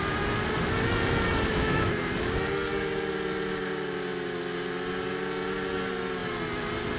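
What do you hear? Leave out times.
FPV hexacopter's six brushless motors and propellers whining, the pitch swooping up and down as the throttle changes. Wind buffets the onboard camera's microphone in gusts, and a steady high-pitched tone runs underneath.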